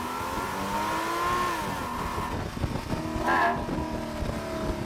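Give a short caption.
Porsche 911 (997) Carrera flat-six through its Porsche Sport Exhaust, accelerating through several gears with the revs climbing and dropping back at each shift.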